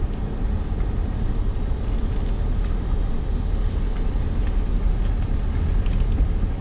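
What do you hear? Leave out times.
Steady low rumble of a car's engine and tyres heard from inside the cabin while driving slowly.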